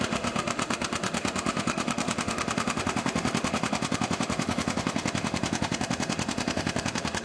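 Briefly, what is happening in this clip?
Antique John Deere two-cylinder tractor engine popping in a fast, even beat as it pulls a stone boat under load.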